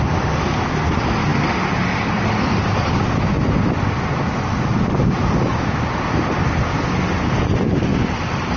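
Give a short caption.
Steady road traffic: cars and taxis driving past, a continuous mix of tyre and engine noise with small swells as individual cars go by.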